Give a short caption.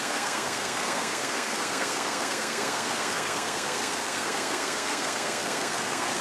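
Shallow forest stream running, a steady, even rush of flowing water.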